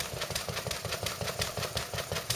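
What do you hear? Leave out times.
A Lister A and a Lister D, two single-cylinder stationary engines, running together: a rapid, steady, ticking beat of firing strokes.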